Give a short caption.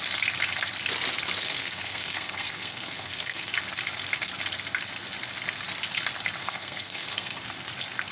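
A freshly added batch of potato sticks frying in oil in a frying pan: a dense sizzle with many small crackles and pops that slowly grows quieter.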